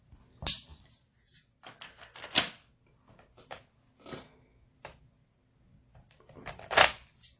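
Scattered clicks, taps and rustles from hands working a diamond painting: handling the canvas, tweezers and plastic drill containers. The sharpest clicks come about two and a half seconds in and again around seven.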